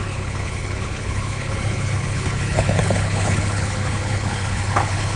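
Steady low mechanical hum, like a motor or engine running nearby, with a couple of faint clicks about three and five seconds in.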